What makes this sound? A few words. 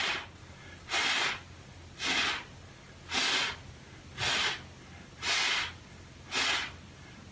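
breathing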